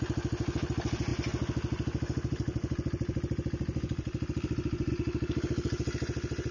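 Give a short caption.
The SSSR Core Auto pit bike's 125 cc air-cooled single-cylinder four-stroke engine idling steadily.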